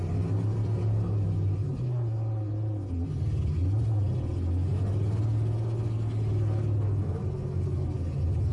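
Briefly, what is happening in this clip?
Engines of stock half-ton demolition derby pickup trucks running and revving, a steady low rumble that rises and falls in pitch.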